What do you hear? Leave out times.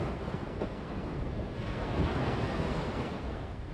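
Small surf breaking and washing up a sandy beach.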